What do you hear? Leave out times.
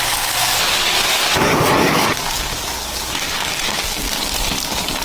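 Takoyaki batter sizzling in a hot takoyaki pan, a dense steady hiss, with scattered clicks and scrapes of metal tools against the pan.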